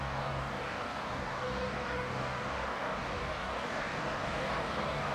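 Train approaching from a distance on an electrified main line: a steady rumble and hiss with a faint low hum, growing slowly louder.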